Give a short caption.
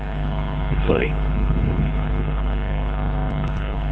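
Steady electrical mains hum on the recording, a dense stack of evenly spaced tones.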